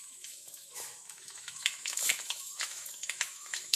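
Hot oil with spices frying in a wok, crackling with irregular sharp pops.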